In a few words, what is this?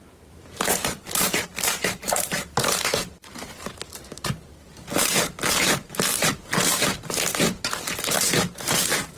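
slime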